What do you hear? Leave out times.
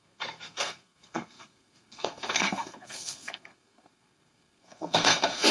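Card and paper being handled and trimmed on a sliding-blade paper trimmer.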